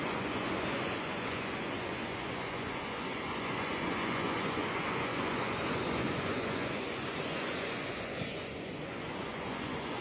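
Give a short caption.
Ocean surf breaking and washing up a sandy beach, a steady rush of water that swells and eases slowly as the waves come in.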